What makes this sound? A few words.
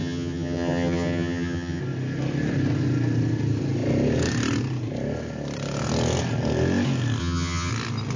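ATV engine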